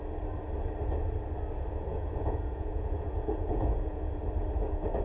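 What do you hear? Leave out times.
Tobu 6050 series electric train running at steady speed, heard from inside motor car MoHa 6169. A continuous rumble of wheels on rail carries a steady hum from the TM-63 traction motors and gearing, with occasional knocks from rail joints.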